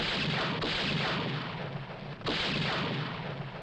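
Three loud gunshots, the first two close together at the start and the third about two and a half seconds in, each with a long echoing tail.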